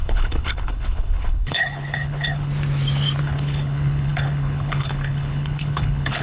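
Metal pole sections clinking against each other as they are handled and fitted together: a sharp, ringing clink about one and a half seconds in, then several lighter clinks and taps.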